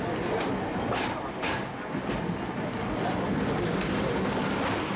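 Great Orme Tramway cable-hauled tramcar climbing its street-running section, heard from on board: a steady rumble and rattle from the car on the rails, with irregular sharp clacks.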